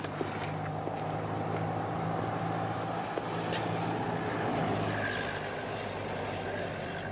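Street ambience of steady passing traffic with a low engine hum beneath it, and a few small clicks, the clearest about halfway through.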